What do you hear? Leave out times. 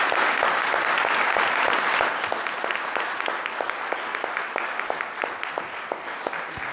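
An audience applauding after a talk, many hands clapping at once.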